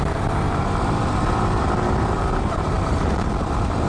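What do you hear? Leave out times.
A sport motorcycle's engine running under way.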